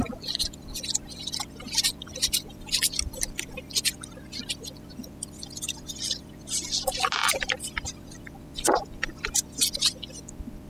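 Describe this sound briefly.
Light metallic ticks, scrapes and clicks of a 4 mm Allen key turning and seating the banjo hose bolt on a hydraulic disc brake caliper, with gloved hands handling the parts.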